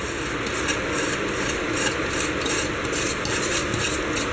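Gram flour frying in hot ghee in a kadhai, sizzling softly while a spatula scrapes and stirs it around the pan in repeated short strokes.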